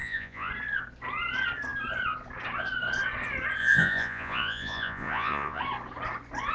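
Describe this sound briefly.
A litter of bulldog puppies whimpering, with many short high-pitched cries overlapping all the way through. A faint steady hum runs underneath.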